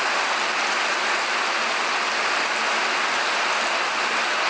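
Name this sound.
rain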